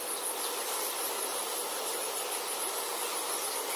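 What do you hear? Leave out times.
Insects trilling steadily in one continuous high-pitched drone, over an even background hum.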